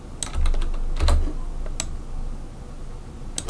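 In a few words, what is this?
computer mouse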